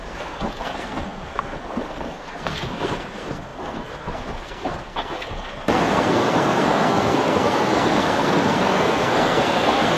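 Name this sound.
river rapids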